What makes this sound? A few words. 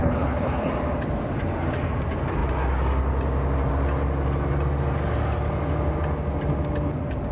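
truck engine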